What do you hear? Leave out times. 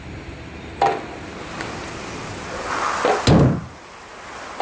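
An axe chopping firewood on a wooden chopping block.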